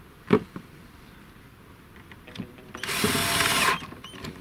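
Cordless drill-driver running for about a second, driving a self-tapping screw into the laminated plywood of the table. A single sharp knock comes about half a second in.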